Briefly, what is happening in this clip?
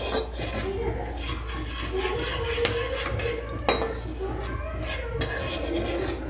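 A spatula stirring and scraping around a kadai, with a couple of sharp clinks against the pan, over a faint sizzle of whole spices frying in butter and oil.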